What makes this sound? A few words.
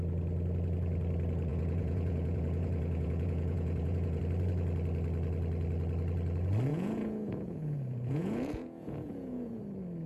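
car exhaust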